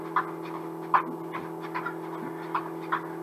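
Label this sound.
footsteps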